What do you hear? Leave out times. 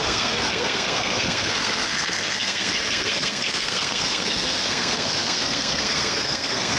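American Flyer S-gauge model trains running on the layout track: a steady rolling rumble of metal wheels on rail.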